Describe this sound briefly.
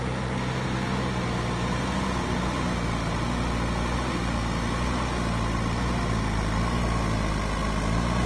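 JCB backhoe loader's diesel engine running under load while the front loader pushes and lifts soil. The engine note rises and falls with the work.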